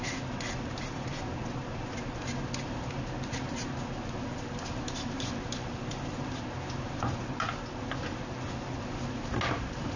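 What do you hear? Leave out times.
Chopped tomato and onion frying in a little oil in a pot.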